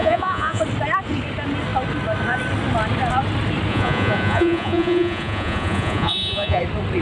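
Road traffic running steadily under people talking, with short vehicle horn toots at the start and again about six and a half seconds in.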